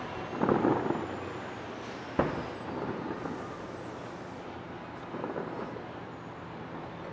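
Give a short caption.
Distant fireworks bursting.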